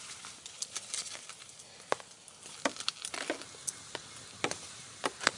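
Wood campfire crackling: irregular sharp pops and snaps from the burning logs.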